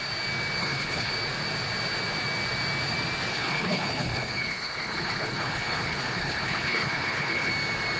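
Jet engine of the Bone Shaker jet truck running steadily: a loud continuous roar with a high whine over it, the whine dipping slightly in pitch about five and a half seconds in.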